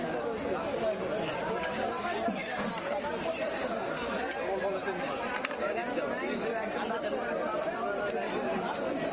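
Many people talking at once in a steady chatter of overlapping voices, with one short click about five and a half seconds in.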